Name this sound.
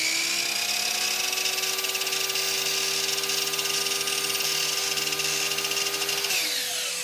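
miter saw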